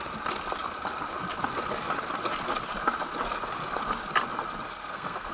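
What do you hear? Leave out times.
Honda motorcycle engine running steadily at low speed, with scattered sharp clicks and knocks as the bike rolls over rough ground beside the rails.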